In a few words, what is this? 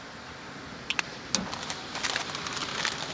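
plastic bag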